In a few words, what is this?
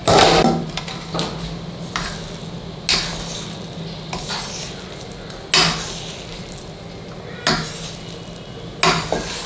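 spatula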